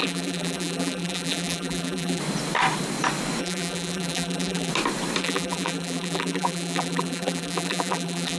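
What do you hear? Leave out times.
Scattered light clicks and taps of hands working small parts in a motorcycle's electrical bay: a Phillips screwdriver on the screws that hold the stock TCI ignition unit, and plastic wiring connectors being handled. They come over a faint steady hiss.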